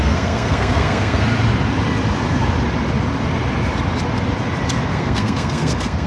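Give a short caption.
Steady street traffic noise.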